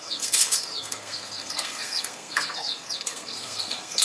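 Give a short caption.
Small birds chirping in the background.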